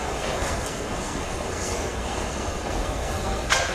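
Steady low rumble and hiss of background noise picked up by a phone microphone in a large hall, with a brief rushing burst near the end.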